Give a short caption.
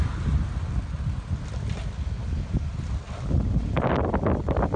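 Wind buffeting the microphone of a phone carried on a moving bicycle, a steady low rumble.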